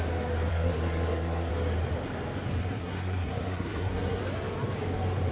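Food-stall ambience: a steady low hum with people talking in the background.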